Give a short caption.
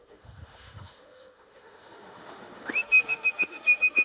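Domestic pigeons' wings flapping and clapping as the flock circles and lands.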